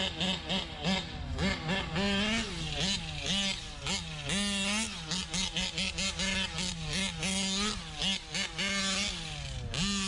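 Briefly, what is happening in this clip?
Big-bore two-stroke gas engine of a 1/5-scale RC truck revving up and dropping back over and over, its pitch rising and falling with each throttle blip as it is driven hard during break-in.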